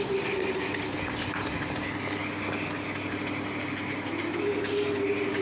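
Duster rubbing across a whiteboard as earlier working is wiped off, with a few light taps, over a steady low background hum.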